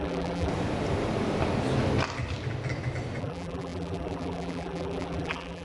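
Steady low rumbling room noise with a hiss over it, which drops noticeably in level about two seconds in; a faint click near the end.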